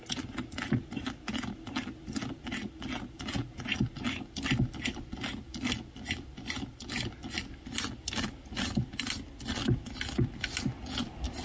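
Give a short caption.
Replacement gear knob being screwed clockwise by hand onto a Ford Mondeo MK4's threaded gear lever.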